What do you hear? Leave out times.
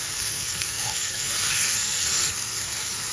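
Ground meat and chopped onions sizzling in oil in a frying pan, stirred with a wooden spoon. A few sharp taps and scrapes of the spoon on the pan stand out.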